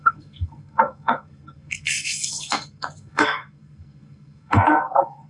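Peeled snake fruit pieces tipped from a ceramic bowl into a stone-coated cooking pot: a run of soft knocks and clinks as the pieces drop in and the bowl taps the pot, with a brief hiss about two seconds in.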